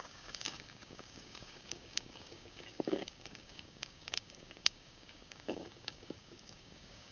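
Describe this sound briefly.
Scattered clicks, knocks and short scrapes of a coconut-shell ladle in a cooking pot and against a coconut-shell bowl as food is stirred and served.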